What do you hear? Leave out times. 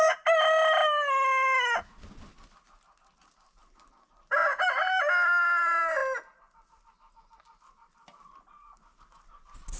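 Roosters crowing in turn.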